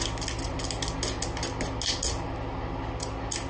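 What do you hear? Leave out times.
Baking soda being added to a homemade volcano.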